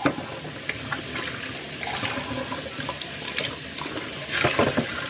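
Kitchen tap running into a stainless steel sink as a plastic cup is rinsed under the stream, with light knocks of the cup and a louder splash about four and a half seconds in.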